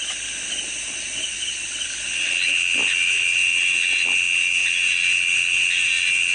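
Night-time chorus of insects and frogs: steady high-pitched trilling, joined about two seconds in by a louder continuous high trill.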